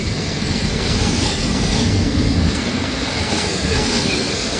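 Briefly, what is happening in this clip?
Container wagons of an intermodal freight train rolling past at speed: a loud, steady rumble of steel wheels on rail, with a rapid run of clicks from the wheels passing over the rail joints.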